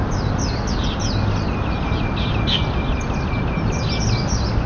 Ln., Sec., Longmi Rd., Bali Dist., New Taipei City - Birds singing
Birds singing, Traffic Sound
Binaural recordings, Sony PCM D50 +Soundman OKM II